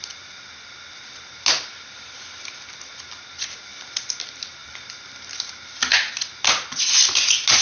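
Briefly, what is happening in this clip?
Trading cards and their hard clear plastic holders being handled: sharp clicks and taps.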